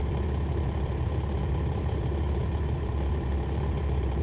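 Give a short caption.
Cummins ISL9 inline-six diesel engine of a NABI 40-SFW transit bus idling steadily, heard from inside the bus, a deep even hum with no revving.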